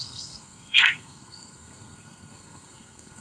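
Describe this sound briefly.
Yellow-vented bulbul calling.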